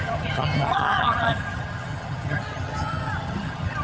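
A spectator's loud shout about a second in, with a low thump at the same instant, then fainter voices, over a steady low hum.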